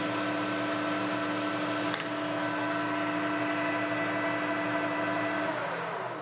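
Metal lathe running at steady speed with a motor and gearbox hum. A sharp tick comes about one and a half seconds in. Near the end the lathe is switched off and winds down, its pitch falling as the spindle slows.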